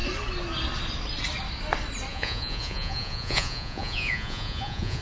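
Birds chirping and whistling in scattered short calls, one a falling whistle about four seconds in, over a steady low rumble with a few sharp clicks.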